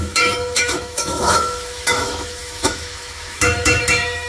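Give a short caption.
Sliced onions sizzling in hot cooking oil in an aluminium pot while a metal spoon stirs them, scraping and knocking against the pot so that it rings.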